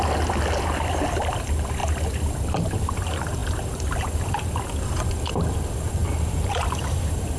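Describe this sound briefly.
Fiberglass canoe being paddled: water swishing with the paddle strokes and a few sharp knocks, over a steady low rumble.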